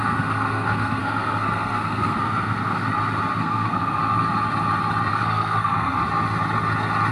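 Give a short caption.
A New Holland 1545 rice combine harvester runs steadily while cutting and threshing rice, a continuous engine and machinery drone that grows a little louder as it comes closer.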